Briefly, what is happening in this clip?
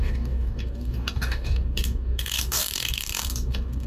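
Handheld plastic tape runner adhesive dispenser being worked.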